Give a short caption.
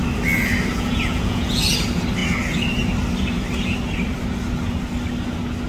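Steady low rumble of background traffic with a constant hum, and a few short bird chirps.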